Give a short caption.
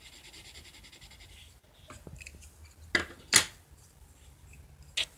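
Pencil scratching on sketchbook paper in quick back-and-forth shading strokes, in two spells.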